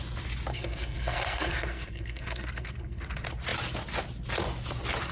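Paper rustling as sheets of printed paper and card are handled and shuffled, with light crinkling of a cellophane bag and a few sharper small ticks.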